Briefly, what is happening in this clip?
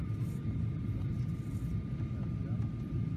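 Airliner cabin noise in flight: a steady low rumble of engines and airflow, with a thin steady whine above it.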